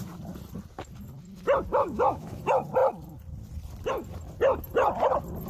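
Dog barking during rough play among dogs: about a dozen short, sharp barks in quick clusters, most of them in the middle and later part.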